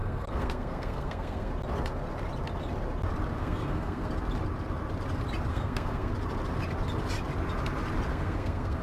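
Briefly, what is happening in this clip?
Motorhome driving on a highway: steady engine and road noise heard from inside the cab.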